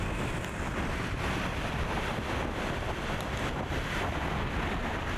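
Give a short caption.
Wind rushing over the microphone on top of steady road and vehicle noise from travelling along a road.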